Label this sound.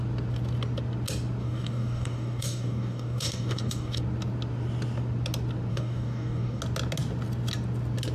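lock mechanism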